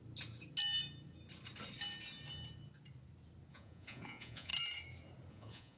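Metal striking metal three times, about half a second in, about one and a half seconds in and again near the end, each strike ringing briefly like a bell. This is metal tools or parts being handled during rack-and-pinion work.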